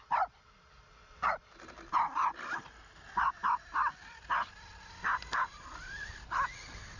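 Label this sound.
dog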